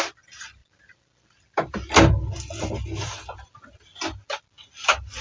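Handling noise from a wet, grain-filled brew bag being worked over the rim of a bucket: a rustle, then a sharp knock just under two seconds in, followed by scattered light clicks and rustles.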